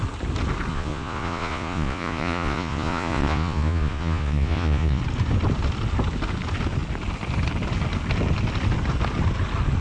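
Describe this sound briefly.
Wind rushing over an action camera's microphone while a mountain bike rolls down a dirt singletrack, its tyres rumbling over the ground in a steady rush.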